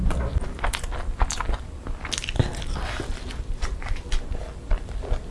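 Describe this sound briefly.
Close-miked eating: chewing mouthfuls of puri with egg masala, with many sharp, wet mouth clicks throughout.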